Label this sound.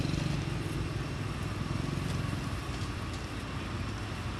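vehicle engine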